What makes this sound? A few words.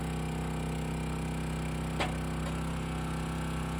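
small engine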